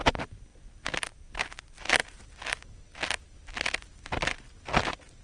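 Ear pick scraping in the silicone ear of a 3Dio binaural microphone: short, scratchy crunching strokes at an irregular pace of about two a second.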